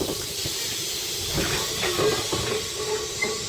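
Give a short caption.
Izu-Hakone Railway electric commuter car rolling slowly past on curved yard track during shunting, with a steady hiss that fades as it moves away. Irregular clanks from the wheels over rail joints and points, and a few short squeaks.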